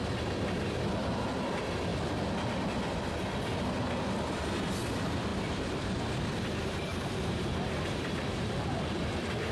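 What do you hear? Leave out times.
Freight cars of a manifest train, tank cars and covered hoppers, rolling past at steady speed: a continuous rolling rumble with occasional wheel clicks over the rail joints.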